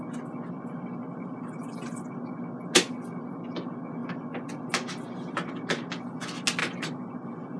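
Paper towels rustling and dabbing on raw salmon fillets on a plate, with a few sharp taps, the sharpest about two and a half seconds in. A steady low hum runs underneath.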